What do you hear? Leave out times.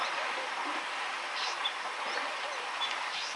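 Outdoor bush ambience: many short, high chirps from small birds over a steady hiss, with a few brief rustling noises.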